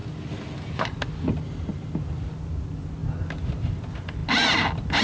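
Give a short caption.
Cordless power drill fastening a mirror bracket to a golf cart's roof frame. It gives a few short trigger blips.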